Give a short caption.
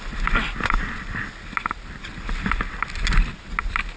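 Sliding through deep powder snow among tight trees: snow swishing under the rider, with snow-covered branches brushing and scraping against the camera in scattered clicks and rustles.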